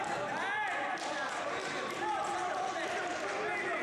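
Several voices calling out over one another from around the mat, mixed and echoing in a large sports hall.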